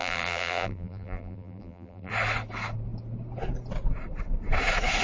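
A hand rubbing and fumbling right against a camera's microphone, in bursts: one long one at the start, another around the middle and one near the end. Under it runs the steady low hum of a moving car's cabin.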